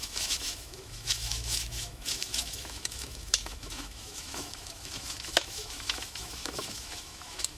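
Crisp, irregular crackling and rustling of thin shredded strips being gathered and pulled by hand.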